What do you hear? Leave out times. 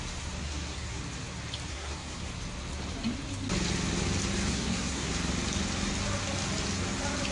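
Steady light rain falling on wet ground and leaves, an even hiss.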